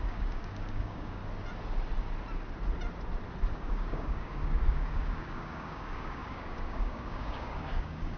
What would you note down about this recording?
Birds and cars around the pound